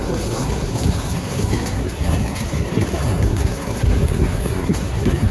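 Wind buffeting the microphone of a handheld camera carried outdoors: a low, uneven rumble that swells in gusts, over faint street ambience.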